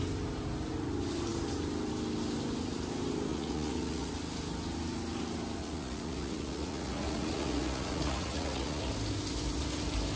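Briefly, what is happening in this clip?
Water spraying from the nozzles of an NCS/Ryko Radius touchless car wash and raining onto a car, over the steady hum of the wash's pump machinery.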